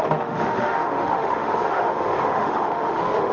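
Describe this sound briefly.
Skateboard wheels rolling steadily over rough asphalt, with a few brief clicks from the board along the way.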